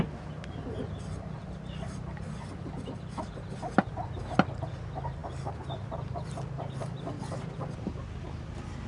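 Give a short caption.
Knife work on a potato: the blade scraping and paring the skin, with a few sharp knocks on a wooden chopping board.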